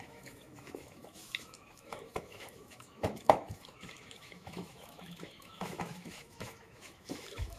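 Close-up eating sounds: fingers squishing and mixing rice with fish curry against a paper plate, with wet chewing sounds and two sharper clicks a little before halfway.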